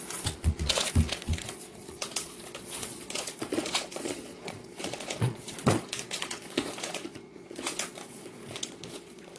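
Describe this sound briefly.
Plastic snack packet being picked at and torn open by hand: a rapid, uneven run of crinkles and small clicks.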